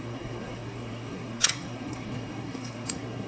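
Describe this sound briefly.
Metal hand tools clicking and clinking on the valve train of a Paccar MX-13 diesel during a valve lash adjustment.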